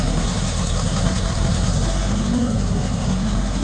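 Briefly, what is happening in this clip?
Ford 655A loader backhoe's diesel engine idling steadily. Its note shifts slightly a few times as the loader and backhoe hydraulics are worked.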